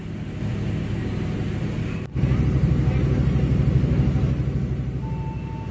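Diesel engine of a standing passenger train running at idle: a steady low rumble. It drops out for an instant about two seconds in and comes back louder.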